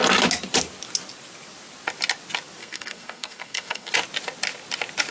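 Small plastic plug casing being handled, then a scattered run of small clicks and taps as a precision screwdriver works the screw in its back to open it, with one sharper click about four seconds in.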